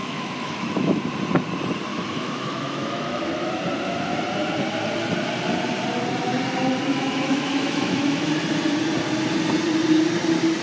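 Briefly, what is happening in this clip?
Sydney Trains Waratah electric multiple units pulling away from the platform.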